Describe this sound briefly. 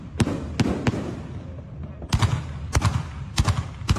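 Fireworks going off.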